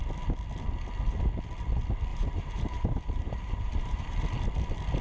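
Wind rushing over the microphone of a camera riding on a recumbent low racer bicycle at speed, over a steady low road rumble with small knocks from the paved path. A faint steady high tone sits underneath.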